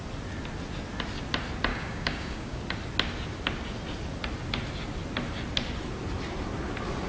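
Chalk writing on a chalkboard: a string of sharp, irregular taps, about two a second, as the chalk strikes the board to form letters.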